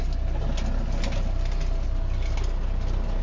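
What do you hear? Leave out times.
A boat's outboard motor idling with a steady low rumble and a faint steady whine, over scattered clicks and rattles from the wire crab pot as a crab is pulled out of it.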